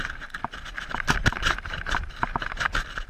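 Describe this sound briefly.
Mountain bike descending fast on a dry dirt trail: tyres running over loose ground and the bike rattling over bumps, with many sharp knocks and clicks.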